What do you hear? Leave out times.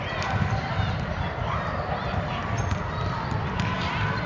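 Basketball dribbled and bouncing on a hardwood gym floor, with sneakers squeaking during a youth game. Spectators and players talk throughout in the echoing gym.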